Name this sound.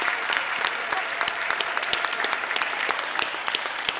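applause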